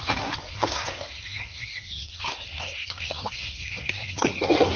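Frogs croaking from reedy water, a run of short croaks and clicks with a louder burst about four seconds in, over a steady low rumble.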